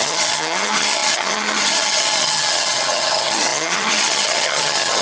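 A car's engine being revved hard through its exhaust, the pitch climbing and dropping about three times.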